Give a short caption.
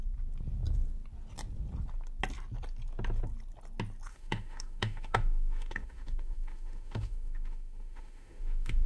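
Close-miked eating sounds: wet chewing and smacking of spicy rice cakes and rice, with irregular clicks throughout and a few louder thumps. A wooden spoon scoops through the food in the ceramic dish.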